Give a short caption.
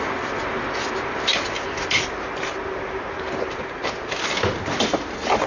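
Scattered sharp crackles and clicks of plastic wrapping being handled and pulled about, about half a dozen in all.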